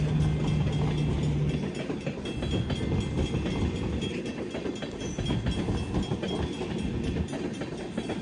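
Freight train tank cars rolling past close by: a steady rumble of steel wheels on rail with a rapid clatter of clicks and knocks. A low steady hum stops about one and a half seconds in.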